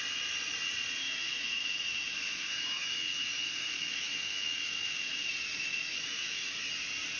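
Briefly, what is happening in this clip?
Syma S026 mini RC tandem-rotor helicopter in flight: its small electric motors give a steady high-pitched whine over the whoosh of its rotors, the pitch dipping slightly a couple of times.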